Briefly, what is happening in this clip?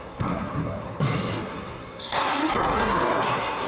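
Rubber handball rally in an enclosed four-wall court: about a dozen sharp smacks of the ball off gloved hands and the walls at uneven spacing, each ringing on in a long echo. Short high squeaks of sneakers on the hardwood floor come in between.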